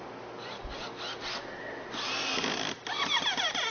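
Cordless drill driving a screw through a cedar log leg into the tenon: a few short trigger blips, then two longer runs, the motor pitch dipping and rising as the screw bites into the wood.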